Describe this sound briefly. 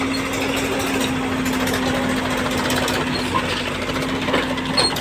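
Tractor diesel engine running steadily at a constant pitch while pulling a loaded trailer up a dirt slope.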